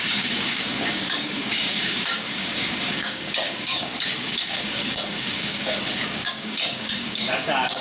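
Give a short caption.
Pork, chillies and holy basil sizzling steadily in a hot wok as they are stir-fried. The spatula scrapes and clacks against the wok many times at irregular moments.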